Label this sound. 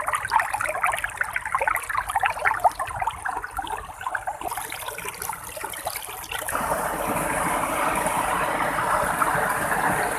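stream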